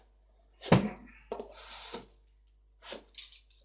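Field-tip arrows being pulled out of a hard cardboard target: a sharp knock about a second in, then several short scraping sounds as the shafts work free of the cardboard.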